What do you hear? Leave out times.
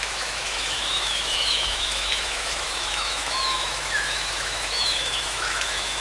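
Jungle ambience of many quick chirping calls from small wildlife.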